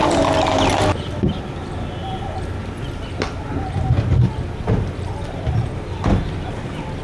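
Horse hooves clip-clopping on a paved road from a ceremonial horse-drawn carriage, cut off abruptly about a second in. After that only a low background with a few scattered sharp knocks.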